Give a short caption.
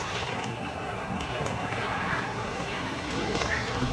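Outdoor background with faint, scattered distant voices, at a steady low level.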